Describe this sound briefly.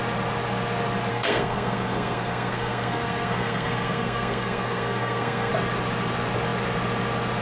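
A steady electrical hum, as from shop machinery left running, with faint scattered ticking.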